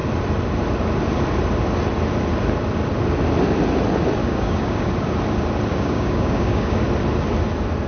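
Steady road and engine noise heard inside the cab of a 22-foot motorhome cruising at highway speed on smooth, freshly paved asphalt.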